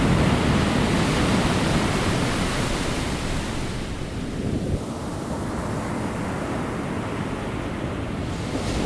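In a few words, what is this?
ocean waves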